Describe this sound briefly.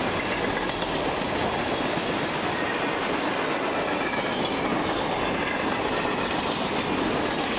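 CN freight train passing close by.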